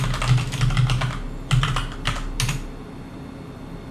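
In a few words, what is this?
computer keyboard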